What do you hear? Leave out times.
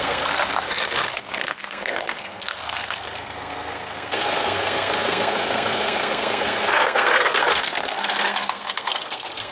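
A car's engine running while its tyre rolls over plastic toys, with clusters of sharp cracks and snaps as the plastic breaks under the weight. The background changes abruptly several times.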